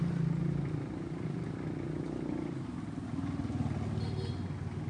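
A motor vehicle engine running steadily nearby as a low hum, louder for about a second shortly after the start, with a single sharp click near the end.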